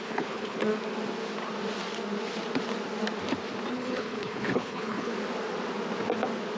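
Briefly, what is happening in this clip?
Swarm of honeybees humming steadily around an opened hive. A few sharp knocks and clicks come from the wooden hive boxes and frames being handled.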